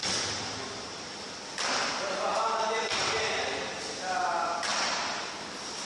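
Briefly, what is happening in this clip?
Feet landing hard in repeated box jumps.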